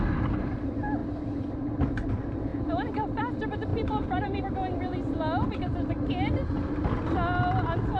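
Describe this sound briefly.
Alpine coaster sled running along its metal track.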